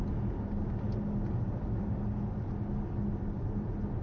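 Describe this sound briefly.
Cabin noise inside a moving 2023 Opel Grandland GSe plug-in hybrid: steady tyre and road rumble.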